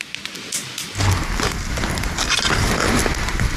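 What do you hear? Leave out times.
Wood campfire on coals crackling.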